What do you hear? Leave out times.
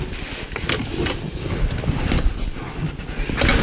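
Snow crunching and scraping against a helmet-mounted camera and clothing as it moves along the crevasse wall, over a low rumble of handling noise.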